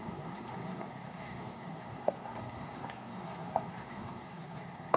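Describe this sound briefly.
Hot oil sizzling steadily in a frying pan.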